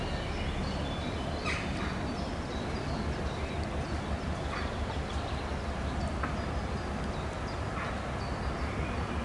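Outdoor ambience: a steady low background noise with scattered short bird calls.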